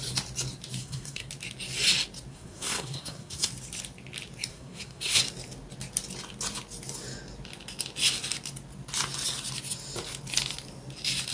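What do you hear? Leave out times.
Folded paper modules of a 3D origami figure rustling and scraping as they are slotted onto one another: faint, irregular, short crinkles.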